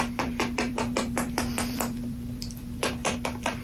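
A kitten licking, a run of quick small wet clicks about five a second, pausing for about a second halfway through, over a faint steady hum.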